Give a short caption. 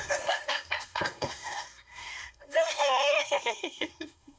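People laughing.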